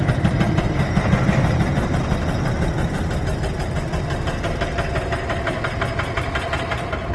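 Hydraulic breaker on a demolition excavator hammering concrete floor slab: rapid, even blows over the running machine's engine, starting abruptly just after the start.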